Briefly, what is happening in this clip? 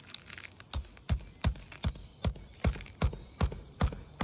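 Hammer driving a 1.5-inch stainless steel roofing nail with a sealing washer through an asphalt shingle.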